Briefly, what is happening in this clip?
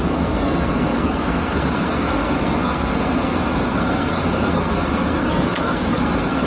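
Steady low mechanical hum with a few short, sharp clicks scattered through it.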